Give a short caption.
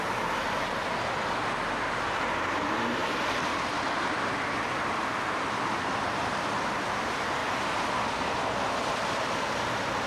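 Road traffic.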